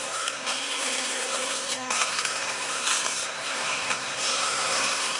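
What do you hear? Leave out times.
An electric power tool running steadily against wood: a constant motor hum under rough, scratchy abrading noise.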